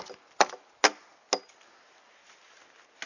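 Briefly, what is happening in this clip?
Axe chopping a wooden pole.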